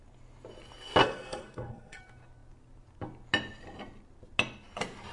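A handful of light clinks and knocks of tableware, some with a short ring, like a cup or cutlery touching a plate; the sharpest comes about a second in.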